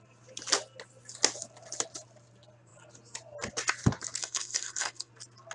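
A sealed cardboard box of hockey card packs being opened by hand: scattered tearing, scraping and crinkling of wrapper and cardboard, with a dull knock about four seconds in. Foil card packs rustle as they are pulled out near the end.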